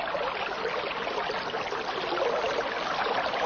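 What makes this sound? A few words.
water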